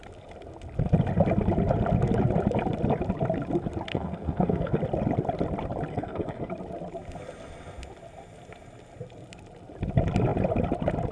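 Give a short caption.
Scuba diver breathing through a regulator underwater.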